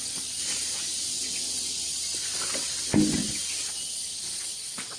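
Steady high-pitched drone of insects, with a single sharp knock about three seconds in.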